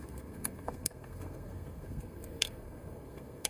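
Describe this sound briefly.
A string of small, sharp clicks and taps, about eight or nine.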